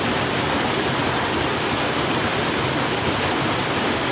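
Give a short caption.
Small waterfall spilling over rock ledges into a foaming pool: a steady, even rush of falling water.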